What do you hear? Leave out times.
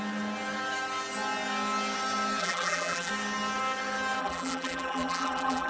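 Wooden axles of ox carts singing as the wheels turn: a continuous droning wail of several overlapping pitches, steady with small shifts in pitch.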